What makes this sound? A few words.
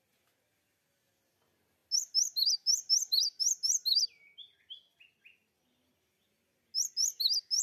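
tit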